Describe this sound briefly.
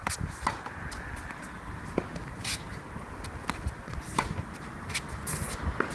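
Tennis ball struck by a racket and bouncing on a hard court.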